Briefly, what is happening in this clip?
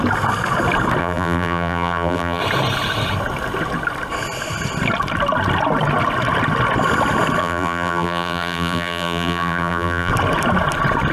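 Underwater ambience picked up through a camera housing.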